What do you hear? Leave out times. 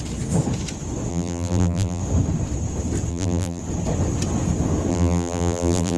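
Inside a TGV high-speed train on the move: a steady low rumble from the running gear and track, with scattered sharp clicks and knocks as the wheels cross points in a rail yard.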